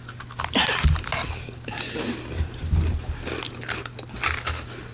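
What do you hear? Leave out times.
Crunchy chocolate-cream sandwich biscuits being bitten and chewed: scattered crisp crunches.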